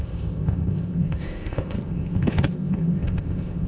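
Jeep Wrangler driving along a dirt trail, heard from inside the cab: a steady engine drone over a low rumble, with a few light knocks and rattles.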